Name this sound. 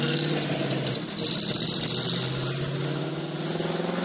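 car engine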